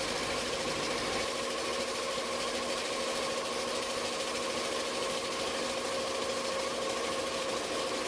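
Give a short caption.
Multi-needle quilting machine running at high speed, a steady mechanical running noise from its rows of stitching heads.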